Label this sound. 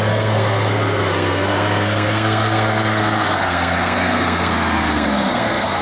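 truck engine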